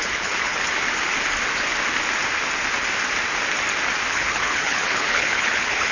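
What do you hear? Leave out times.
Steady rain falling, an even hiss that keeps on without change.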